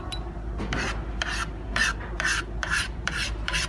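A metal spoon scraping in a series of short strokes, about two a second, each opening with a light click, as raspberry sauce is scooped from a ceramic cup and swept out in streaks across a hard tabletop.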